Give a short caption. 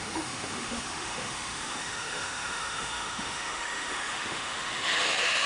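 South African Railways NGG16 Beyer-Garratt steam locomotive No. 87 moving slowly past, wheels rumbling and clicking on the rails under a light steam hiss.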